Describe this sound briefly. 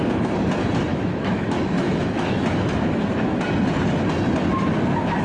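Freight train of covered hopper and tank cars rolling past: a steady rolling rumble of steel wheels with repeated clicks as they cross rail joints.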